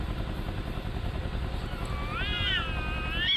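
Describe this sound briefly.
Domestic cat caterwauling during mating.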